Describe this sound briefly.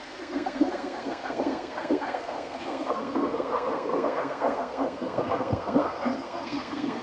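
A small stream running steadily, with the light clicks and rustles of fresh bamboo strips being handled, cut and tied into a trap.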